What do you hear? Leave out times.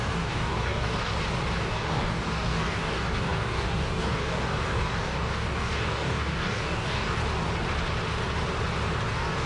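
Combine harvesters running steadily in the field.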